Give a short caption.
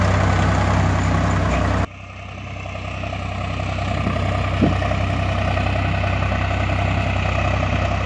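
Tractor engine running steadily with a low, even chugging hum.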